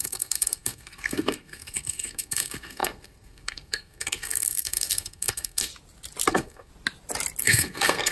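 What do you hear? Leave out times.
Snap-off utility-knife blade cutting and scraping dry soap: crisp, crunchy crackling in irregular strokes with short pauses between them.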